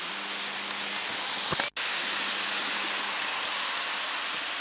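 Steady rushing hiss, with a brief dropout about two seconds in.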